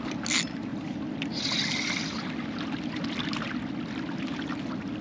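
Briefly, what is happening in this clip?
Steady wash of choppy inlet water against jetty rocks mixed with strong wind on the microphone.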